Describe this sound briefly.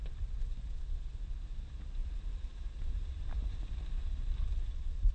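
Suzuki Jimny running in low gear, heard from inside the cabin as it drives over a rutted dirt road.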